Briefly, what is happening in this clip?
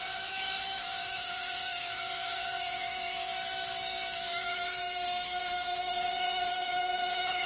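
Hubsan H107D X4 micro quadcopter hovering, its four small brushed motors and propellers giving a steady high whine made of several tones, with slight wobbles in pitch as the throttle is adjusted.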